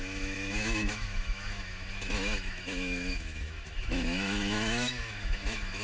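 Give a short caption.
Two-stroke Suzuki RM motocross bike engine heard from on board, ridden on a dirt track.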